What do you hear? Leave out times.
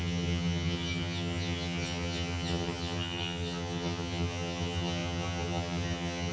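Road traffic waiting at a closed railway level crossing: a steady mix of motorcycle and scooter engines idling and passing vehicles, with occasional horn toots.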